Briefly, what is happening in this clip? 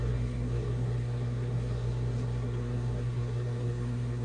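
Industrial sewing machine motor humming steadily while denim strips are topstitched onto a patchwork rug.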